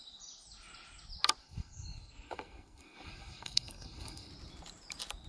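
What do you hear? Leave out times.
Thin cord being wrapped and pulled tight around two wooden poles in a lashing, with rustling and sharp clicks from the hands, cord and wood.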